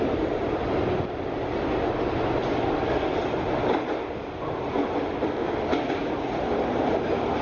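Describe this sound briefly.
An MBTA Orange Line 01400-series subway train enters an underground station and runs along the platform, rumbling and clattering on the rails.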